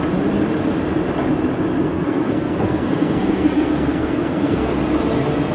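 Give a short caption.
Airbus A330 jet engines at idle as the airliner taxis: a steady drone with a constant hum.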